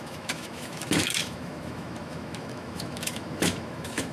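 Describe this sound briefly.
Scattered small clicks, taps and knocks of hand work on a plastic laptop bottom case: a precision screwdriver and the hollow plastic case and its wires being handled, with a few louder knocks now and then.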